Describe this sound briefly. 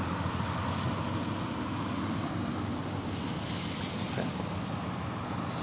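Road traffic passing.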